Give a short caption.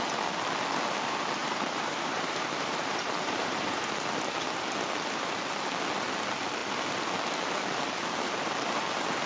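Heavy rain falling steadily on wet concrete and surrounding vegetation, a constant even hiss of drops.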